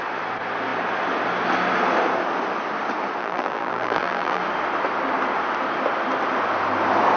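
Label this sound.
rumble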